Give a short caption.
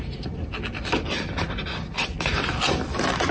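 Pages of a picture book being turned and pressed flat by hand: quiet paper rustles and brushing.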